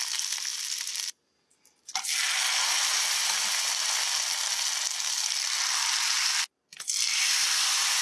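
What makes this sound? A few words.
deep frying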